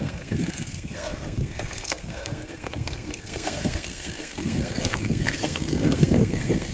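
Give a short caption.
Wind buffeting the microphone of a moving rider's camera in uneven gusts.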